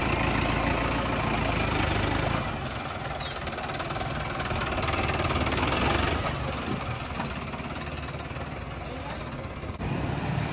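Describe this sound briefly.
Diesel tractor engine running with a knocking clatter.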